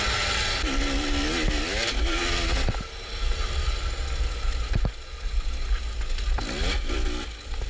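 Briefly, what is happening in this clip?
KTM dirt bike engine revving hard and easing off again and again, its pitch sweeping up and down with each burst of throttle.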